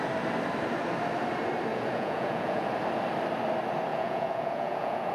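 Kyushu Shinkansen N700-series train pulling out of the station and gathering speed: a steady rushing rumble of the train with a faint whine running through it.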